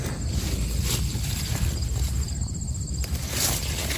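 Tomato plant foliage rustling as a hand reaches in among the leaves and stems to pick tomatoes, with a few faint crackles over a low steady rumble.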